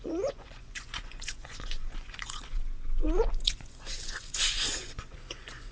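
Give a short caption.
Close-miked chewing: a Korean rice ball (jumeokbap) being bitten and chewed, in uneven bursts of mouth noise.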